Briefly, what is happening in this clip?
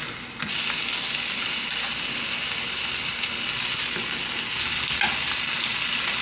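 Pork and onion sizzling steadily in a frying pan.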